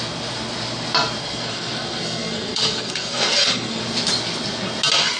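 A bowl scooping cooked rice, scraping and knocking against a metal skillet and a metal steam-table pan: a few separate clatters, the loudest near the end.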